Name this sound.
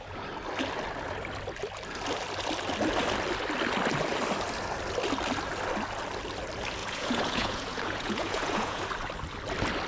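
waves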